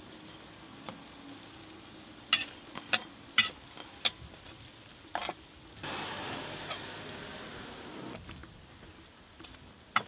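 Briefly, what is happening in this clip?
Hotteok sweet pancakes frying in oil on a flat griddle, sizzling steadily, with many sharp metal clinks and taps from a stainless hotteok press and spatula against the griddle.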